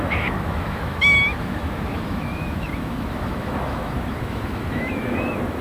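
Steady low rumble of a jet airliner's engines on final approach, with several short, wavy whistled bird calls over it, the clearest about a second in.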